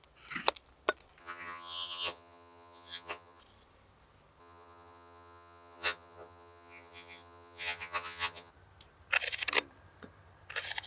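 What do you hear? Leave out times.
Hook knife slicing shavings from the bowl of a wooden spoon: short, crisp cutting strokes.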